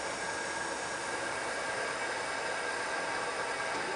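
Small motor-driven stone-cutting saw running steadily: an even whirring hiss with a faint high steady whine.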